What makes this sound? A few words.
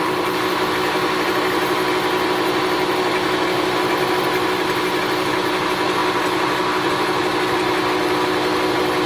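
grinding machine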